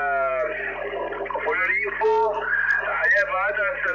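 A man's voice received on single-sideband through a Kenwood TS-570 transceiver's speaker, narrow with no treble, over a steady low hum.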